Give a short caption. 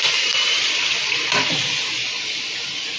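Fry jack dough frying in hot oil in a skillet: a steady sizzle, with now and then a click of metal tongs against the pan.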